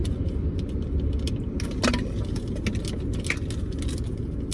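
Steady low rumble of a car cabin, with small light clicks and rattles scattered through it, two of them sharper, about two seconds and three and a half seconds in.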